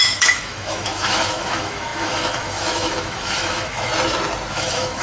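Metal spoon clinking twice against a metal pot, then scraping steadily round the pot as milk custard is stirred while it cooks.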